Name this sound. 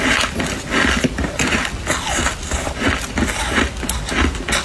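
frost eating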